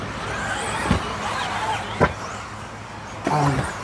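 Electric 1:10 RC off-road buggies running on the track, their motors whining up and down in pitch as they throttle on and off, with two sharp knocks about one and two seconds in.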